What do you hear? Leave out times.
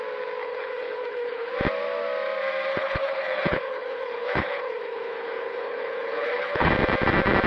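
ZMR250 racing quadcopter's motors and DAL 5045 three-blade propellers, heard from a camera on board: a steady whine whose pitch rises and falls with the throttle.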